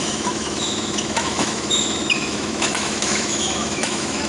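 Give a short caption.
Badminton rally.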